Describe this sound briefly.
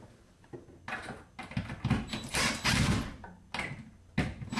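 Cordless drill/driver driving screws to fix wooden mounting blocks and plastic pipe hangers to a wall.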